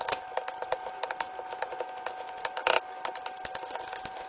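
Boiled potatoes being mashed in a non-stick pot with a plastic masher: rapid repeated knocks and clicks of the masher pressing through the potatoes and striking the pan, with a louder knock about three seconds in.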